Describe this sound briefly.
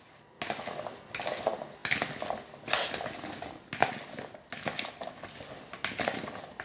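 A metal spoon tosses oil-and-vinegar-coated vegetable chunks in a plastic mixing bowl. Irregular scrapes and knocks of the spoon against the bowl.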